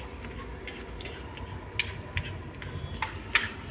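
Metal spatula scraping and striking a large flat metal pan while stirring a big batch of chole, giving irregular sharp clinks, a few of them close together near the end.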